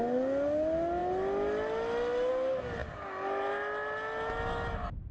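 A car engine accelerating hard, its pitch climbing steadily, dipping at a gear change about two and a half seconds in, then climbing again before cutting off abruptly near the end.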